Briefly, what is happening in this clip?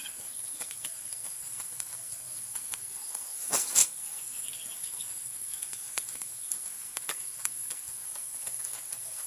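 Pieces of dried copra knocking and rattling as they are packed into a woven plastic sack and pressed down with a wooden stick.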